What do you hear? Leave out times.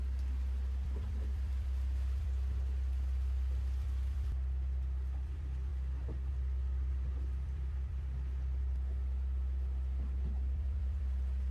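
Heavy rain of a thunderstorm pelting a small boat, over a loud, steady low rumble.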